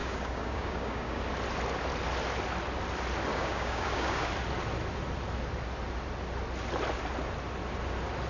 員潭溪, 金山區豐漁里 - Sound tide
Streams at sea, Sound of the waves
Sony PCM D50+ Soundman OKM II